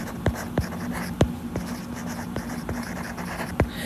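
A stylus writing by hand on an iPad's glass screen: about a dozen light, irregular taps and clicks as the words are written.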